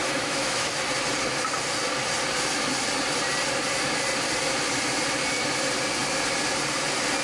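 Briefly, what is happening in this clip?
Light propeller aircraft's engine and propeller running steadily, heard from inside the cockpit.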